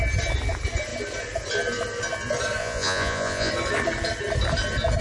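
Cowbells on grazing cows ringing on and off, their tones of several different pitches overlapping.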